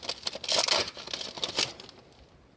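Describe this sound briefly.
Foil wrapper of a 2017 Panini Score football trading-card pack crinkling in the hands.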